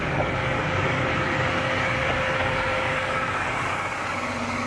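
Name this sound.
steam train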